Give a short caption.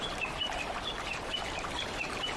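Water trickling and babbling steadily, with a bird chirping over it.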